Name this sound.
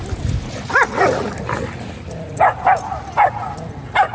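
dog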